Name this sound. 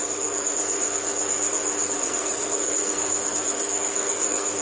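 cricket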